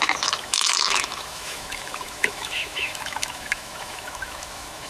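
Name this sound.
mussel flesh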